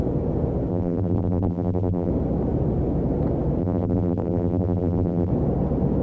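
Steady low rumble of a car running, heard from inside the vehicle, with a few faint clicks about one and a half to three and a half seconds in.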